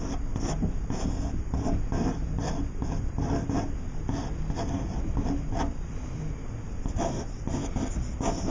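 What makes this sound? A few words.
pen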